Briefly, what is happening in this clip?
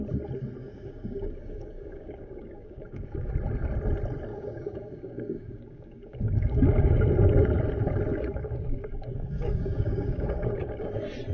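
Underwater sound picked up by a camera in a housing.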